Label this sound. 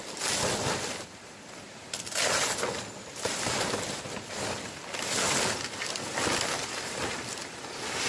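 palm leaves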